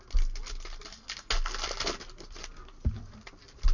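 Foil Prizm trading-card pack wrapper crinkling and tearing as it is handled and opened by hand, with four short low thumps of handling along the way.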